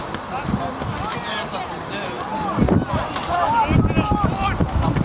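Distant shouting from players and the sideline during open play in a rugby match: short overlapping calls, louder in the second half, with wind buffeting the microphone.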